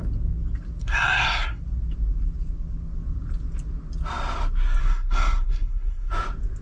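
A person slurping cup noodles with chopsticks: several short, breathy slurps, the longest pair near the end, over a low steady hum.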